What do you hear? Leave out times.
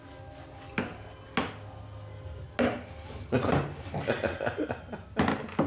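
A bowl knocking and clattering on a plastic high-chair tray: a string of separate sharp knocks.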